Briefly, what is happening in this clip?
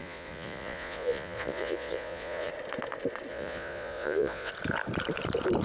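Water sloshing and bubbling around an underwater camera, heard muffled, with scattered clicks and small bubble pops.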